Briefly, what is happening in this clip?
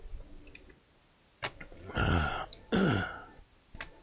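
Light clicks and rattles of a soldering station's plastic case being handled.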